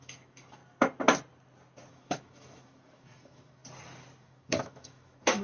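A few sharp clicks and knocks of a plastic measuring spoon against a glass sugar jar and a steel bowl as sugar is spooned into curd: two close together about half a second in, then single ones about halfway and near the end.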